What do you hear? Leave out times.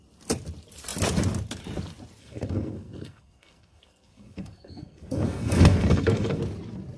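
Paddling a kevlar canoe.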